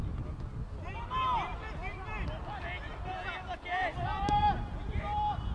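Footballers shouting and calling out to each other on the pitch in short raised-voice bursts from about a second in, over a steady low rumble.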